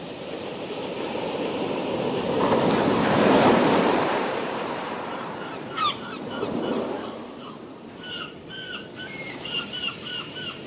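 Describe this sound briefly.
Sea waves washing, with wind buffeting the microphone, and three louder surges of rushing water. Between them come faint runs of rapid, short, high chirps.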